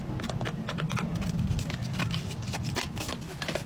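Plastic skincare jars and lids being handled: scattered light clicks and taps, with a sharper click about three seconds in.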